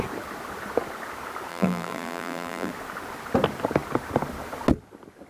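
Boots and hands knocking on the wooden rungs and rails of a trail ladder during a climb down: a few scattered knocks and clicks over a faint hiss. About five seconds in, a sharp click, then the sound cuts off suddenly.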